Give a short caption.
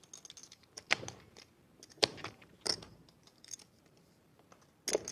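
Poker chips clicking together as a player fiddles with his stack at the table.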